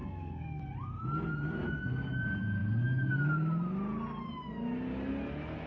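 Police siren wailing slowly, its pitch falling, jumping back up about half a second in, then slowly rising and falling again. Underneath, a car engine accelerates hard, its pitch climbing three times.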